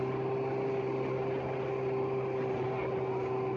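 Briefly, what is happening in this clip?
Motorboat engine running steadily at a constant speed, holding one unchanging pitch.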